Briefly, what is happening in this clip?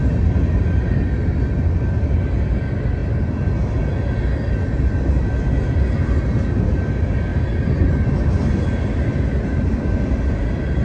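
Long freight train of covered hopper cars rolling past: a steady loud rumble and rattle of wheels and cars, with a faint steady high tone over it.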